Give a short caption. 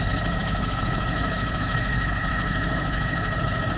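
Helicopter in flight heard from inside the cockpit: a steady, loud drone with several constant high whining tones over it, holding level throughout.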